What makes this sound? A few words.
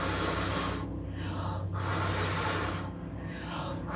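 breath blowing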